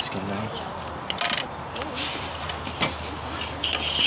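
A few sharp clicks or knocks, the loudest about one and a half seconds in and another about three seconds in, over faint low voices and outdoor background.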